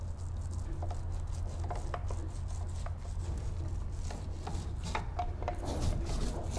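Paint roller on an extension handle worked back and forth through a thick coat of wet high-build primer on a fiberglass cockpit floor: a soft, sticky rolling with light clicks and crackles, busier in the second half.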